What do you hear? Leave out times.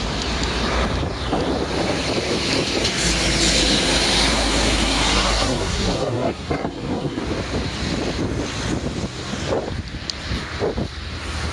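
Wind buffeting the camera's microphone.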